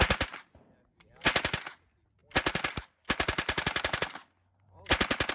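PPS-43 submachine gun in 7.62×25mm Tokarev firing full-auto in five short bursts, about ten shots a second; the fourth and fifth bursts are the longest, the last still going at the end.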